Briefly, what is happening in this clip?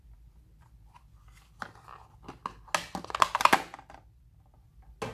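Hard plastic pencil case being opened and its contents taken out: light plastic clicks.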